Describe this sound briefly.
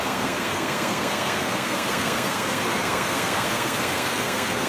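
Small waterfall pouring down a narrow chute in layered rock into a pool: a steady rush of falling water.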